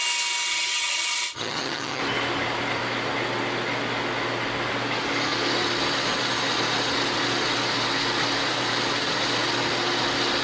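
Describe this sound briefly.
Metal lathe running, turning down a steel shaft with the cutting tool.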